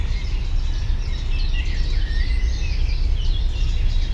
04:00 Berlin, Wuhletal - Wuhleteich, wetland
Deutschland, 17 June 2021, 04:00